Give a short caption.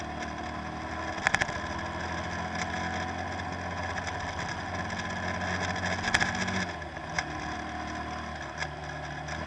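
Tour boat's engine running steadily, its pitch shifting slightly now and then. Three sharp knocks stand out above it.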